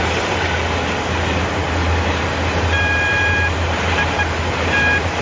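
Intermodal freight train of trailers on flatcars rolling past: a steady low rumble of wheels on rail. Brief high-pitched tones come in about two and a half seconds in and again twice near the end.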